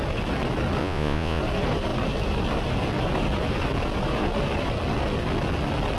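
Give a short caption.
Steady wind rush and road noise of a BMW K1600 GT motorcycle cruising at highway speed, with its inline six-cylinder engine running underneath, buffeting the action camera's microphone.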